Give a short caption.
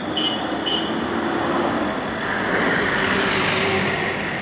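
Road traffic on a city street.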